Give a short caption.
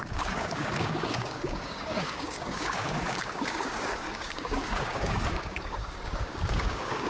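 Water splashing and lapping around an inflatable kayak as it is paddled along a river, with paddle strokes dipping in and wind rumbling on the microphone at times.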